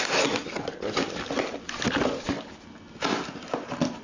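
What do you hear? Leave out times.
Knocks, scrapes and rustling of objects being handled and moved about.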